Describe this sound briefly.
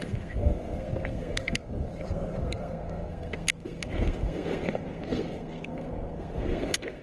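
Steady low drone of a rescue helicopter with wind rushing over the microphone, broken by several sharp metallic clicks from harness buckles and carabiners being handled.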